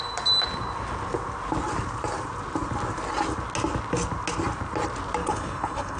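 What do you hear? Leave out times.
Mixed vegetables being stirred in a pot: scattered clicks and scrapes of the utensil and vegetables against the pot over a steady low hiss.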